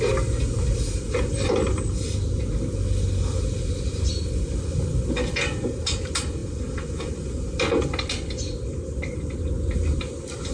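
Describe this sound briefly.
Scattered light clicks and knocks of hands and tools working at the base of a metal streetlight pole.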